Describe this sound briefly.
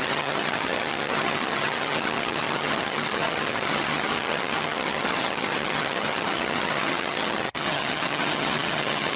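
Waterfall pouring over rocks into a pool: a loud, steady rushing of water.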